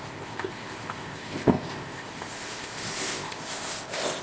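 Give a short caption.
Cloth rag rubbing mink oil into a leather jacket: repeated soft swishing strokes.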